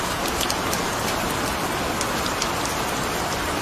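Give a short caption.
Steady gentle rain: an even hiss of rainfall with many scattered, sharp drop ticks.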